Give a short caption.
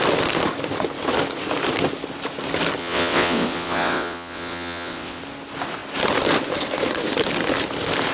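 Dry compressed alfalfa hay being broken up by hand into a bucket: irregular crinkling and rustling as the crumbly bottom of the bale comes apart in small bits.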